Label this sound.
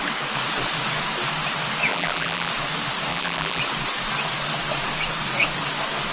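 bird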